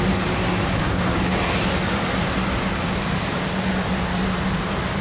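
Lockheed C-130H Hercules climbing out after takeoff, its four Allison T56 turboprop engines and propellers giving a steady low drone over a broad roar, gradually fading as it moves away.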